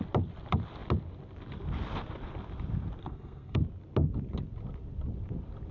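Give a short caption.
Fishing net being hauled by hand over the side of a small fishing boat.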